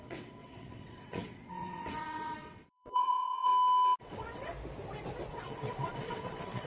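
Train sounds with a few knocks and a short pitched tone, then a very loud, steady one-second beep of a test tone from a colour-bars video transition. After it comes the running noise inside a train compartment, with passengers talking.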